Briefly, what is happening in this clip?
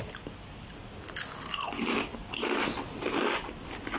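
Crunchchips roasted spare rib flavour crisps being bitten and chewed close to the microphone, with crisp, crackly crunching.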